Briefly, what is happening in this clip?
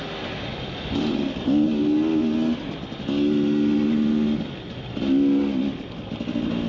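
Quad bike engine under way.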